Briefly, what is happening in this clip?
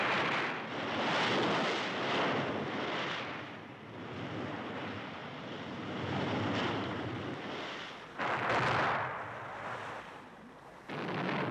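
Heavy naval guns firing and shells bursting.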